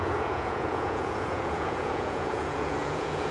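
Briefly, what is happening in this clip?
Airbus A319 airliner's twin jet engines running as it rolls out along the runway after touchdown: a steady, even roar.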